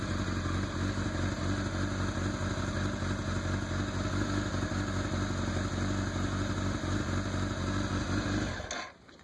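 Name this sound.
motorcycle engine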